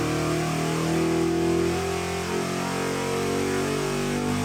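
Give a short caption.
Chevrolet LS 441-cubic-inch V8 airboat engine running on an engine dynamometer.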